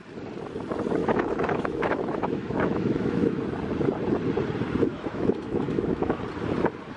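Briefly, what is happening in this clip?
Wind rushing over the microphone, mixed with road and engine noise, while riding through city traffic in a small open vehicle.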